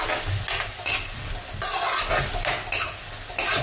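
Metal spatula stirring and scraping chopped onions frying in oil in an iron kadhai: irregular scrapes against the pan over a light sizzle. The onions are being fried with spices for a chhole masala base.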